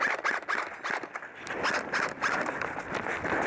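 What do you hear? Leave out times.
Quick footsteps across grass: an irregular run of scuffs and sharp taps.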